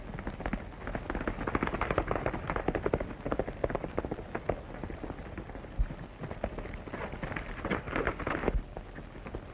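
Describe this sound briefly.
A horse galloping.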